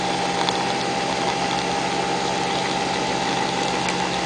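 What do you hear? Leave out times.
Nespresso VirtuoLine brewer running a brew cycle.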